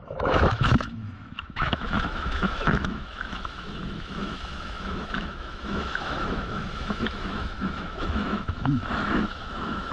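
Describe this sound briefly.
Ocean whitewater splashing and sloshing right against a mouth-mounted GoPro as a surfer moves through the shore break.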